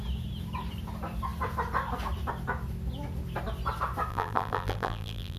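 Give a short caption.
Young chickens peeping continuously in a pen, with some lower clucking later on, over a steady low hum.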